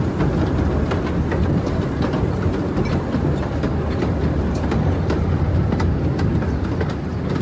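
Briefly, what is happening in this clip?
Taipingshan forest railway's small narrow-gauge train running along the track.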